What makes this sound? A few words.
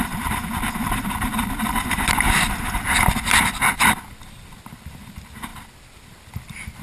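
wind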